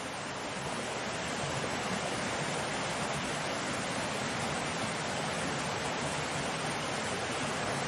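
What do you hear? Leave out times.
Waterfall rushing steadily, the water plunging over rock into a pool.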